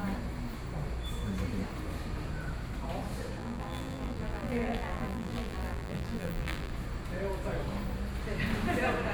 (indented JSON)
{
  "title": "Zhubei Station, Taiwan - Station hall",
  "date": "2013-09-24 19:41:00",
  "description": "The new station hall, Zoom H4n+ Soundman OKM II",
  "latitude": "24.84",
  "longitude": "121.01",
  "altitude": "28",
  "timezone": "Asia/Taipei"
}